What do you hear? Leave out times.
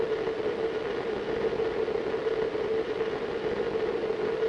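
A steady, unchanging drone: a low-middle hum over a rushing wash of noise.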